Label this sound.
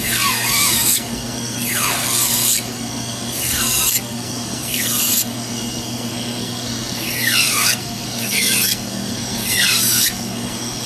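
nail drill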